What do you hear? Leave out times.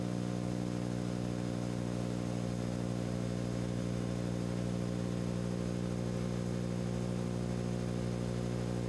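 A steady low hum with a stack of overtones over even hiss, unchanging throughout.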